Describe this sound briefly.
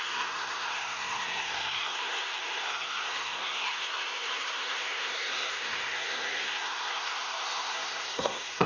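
Die grinder with a carbide burr cutting at the valve guide boss in a cast-iron cylinder head port, its pitch dipping and rising as the burr bites.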